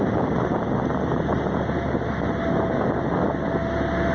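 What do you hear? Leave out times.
Ferry underway: a steady low engine drone beneath the rush of its wake churning along the hull, with wind buffeting the microphone.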